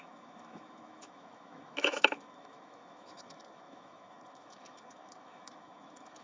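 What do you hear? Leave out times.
Irregular short clicks and knocks of hand tools and material being handled and set down: scissors, a plastic spreader and a wooden stick against the work. Underneath runs a faint steady hum.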